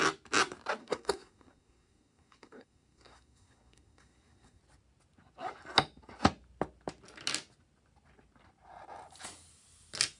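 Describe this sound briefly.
Hands rubbing and gripping a slime-filled rubber balloon, making scratchy squeaks and rustles in several bursts.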